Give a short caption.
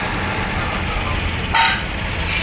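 Steady low hum of a vehicle engine idling in the workshop.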